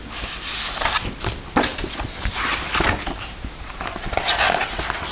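Pages of a paperback book being handled and turned: a run of soft, irregular paper rustles and small ticks.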